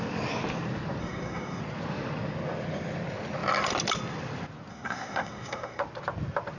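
Metal hand tools (pliers and screwdrivers) clinking and clattering briefly about three and a half seconds in as one is picked out of a pile on the deck, over a steady hiss. A few lighter ticks and knocks follow.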